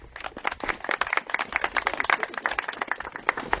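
A small group clapping by hand. The applause builds about half a second in and stops just before the end.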